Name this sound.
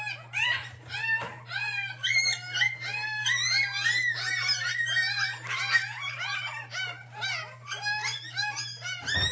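puppy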